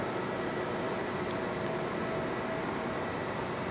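Steady rush of air and hum from a building's ventilation system, with a few faint steady tones running through it.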